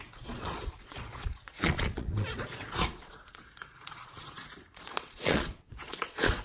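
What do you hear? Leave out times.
Hands squeezing and kneading a large mass of glossy slime mixed with clay and glitter: irregular sticky squishes with many short clicks and crackles.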